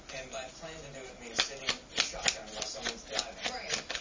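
A deck of cards being shuffled by hand: irregular crisp clicks and flicks of card stock, several a second, with one sharper snap about one and a half seconds in.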